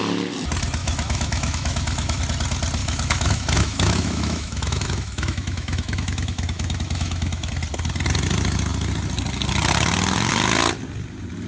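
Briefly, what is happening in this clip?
Loud motorcycle exhausts in a series of short cuts. First a Big Dog K9 chopper pulls away.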